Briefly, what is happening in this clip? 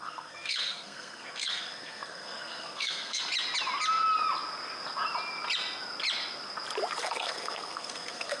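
Swamp ambience fading in: many birds chirping and calling in short sharp notes, some rising and falling, over a steady high-pitched tone.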